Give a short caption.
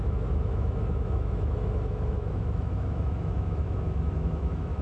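Inside a Nishitetsu articulated bus under way: steady engine drone and road rumble, with a faint steady whine above it.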